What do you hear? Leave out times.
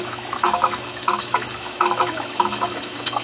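Flathead screwdriver backing out the screws of a pool pump motor's rear electrical cover: a long run of irregular small metal clicks and scrapes, over a steady low hum.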